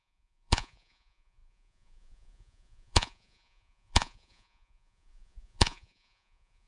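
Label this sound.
pistol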